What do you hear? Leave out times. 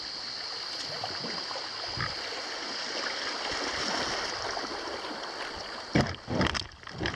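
A faint steady hiss.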